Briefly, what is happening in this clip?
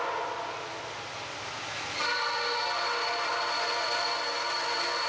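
Norfolk Southern diesel locomotive's multi-note air horn sounding the long, long, short, long grade-crossing signal as the train approaches.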